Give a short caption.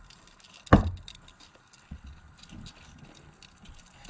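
Several sharp knocks and bumps at irregular intervals, with quieter wet, splashy handling noises between them.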